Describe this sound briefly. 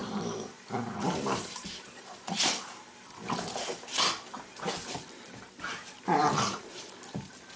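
Two dogs play-fighting: growls, yips and short barks in irregular bursts, with some sharp snaps. The smaller dog makes strange, monkey-like noises.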